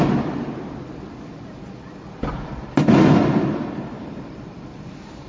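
Aerial firework shells bursting: a sharp bang at the start, a smaller one and then a loud one about two and a half seconds in, and another near the end, each followed by a long rolling rumble that fades away.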